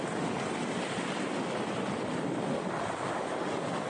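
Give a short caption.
Surf breaking and washing over a rock breakwater, a steady rush of sea noise, with wind buffeting the microphone.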